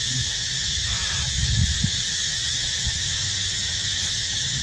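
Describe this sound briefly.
Steady, high-pitched insect chorus over a low rumble.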